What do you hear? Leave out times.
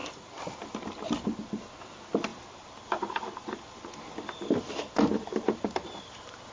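Hinged wooden-framed switch panel being handled and swung shut: scattered clicks and knocks of wood and hinges.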